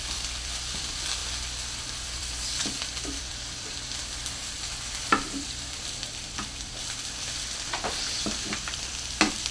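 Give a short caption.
Cubed chicken sizzling in olive oil in a skillet: a steady frying hiss, with a utensil clicking and scraping against the pan now and then as the pieces are stirred.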